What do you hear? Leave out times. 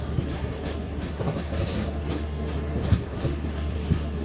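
LHB passenger coaches running at speed, a steady rumble with the clickety-clack of wheels over rail joints.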